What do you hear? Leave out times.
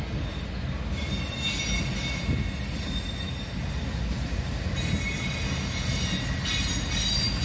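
Freight train tank cars rolling slowly past, a steady low rumble of wheels on rail.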